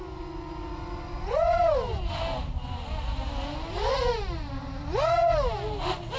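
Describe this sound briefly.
Racing quadcopter's four KDE 2315 brushless motors and 6-inch propellers whining in flight. The pitch rises and falls with about a dozen sharp throttle punches, loudest near the top of each.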